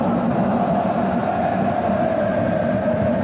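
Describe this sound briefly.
Steady, low background noise of a stadium crowd and field ambience, as picked up by the broadcast's field microphones, with no distinct events.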